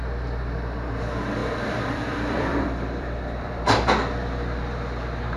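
Commercial door-type dishwasher running its cycle: a steady low hum under a rushing noise, two sharp metallic clanks about three and a half seconds in, and a click near the end as the low hum cuts off.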